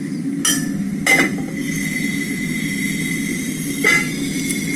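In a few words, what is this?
glass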